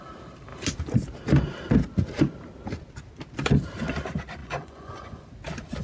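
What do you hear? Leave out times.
Plastic housing parts of a Shark vacuum power nozzle being handled and pressed into place on a wooden bench: irregular clicks, taps and knocks.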